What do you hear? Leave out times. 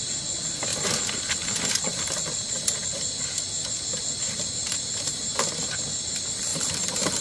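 A chorus of night insects keeps up a steady, high, evenly pulsing trill.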